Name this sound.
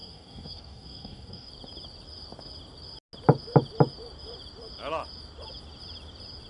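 door knock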